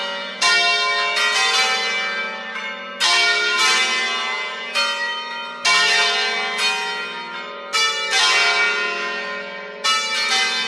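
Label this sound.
church bells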